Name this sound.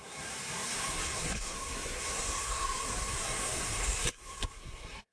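hair dryer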